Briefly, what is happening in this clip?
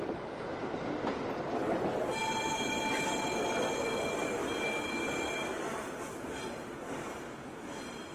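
A train passing close by: the cars' rumble and clatter on the rails, with high steady metal-on-metal squealing ringing out several times.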